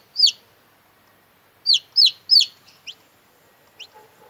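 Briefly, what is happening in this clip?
Newly hatched chicken chicks peeping: high, short, falling peeps.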